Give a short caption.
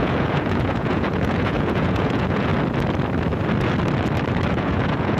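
Steady wind noise buffeting the microphone of a motorcycle moving at road speed.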